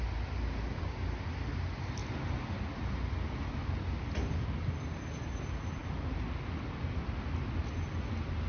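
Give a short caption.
City street traffic: a steady rumble of road vehicles, heavy in the low end.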